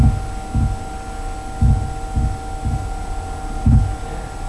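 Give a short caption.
About seven dull, low thumps at irregular intervals, like bumps or knocks picked up by a desk microphone. Under them runs a steady electrical hum with a few thin, steady whine tones from the recording chain.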